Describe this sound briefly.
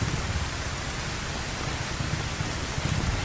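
Steady rain falling on a wet street.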